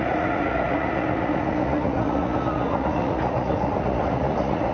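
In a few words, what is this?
electric train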